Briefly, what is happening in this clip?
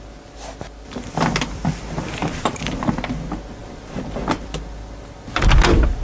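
Double casement window being worked open: scattered soft clicks and creaks.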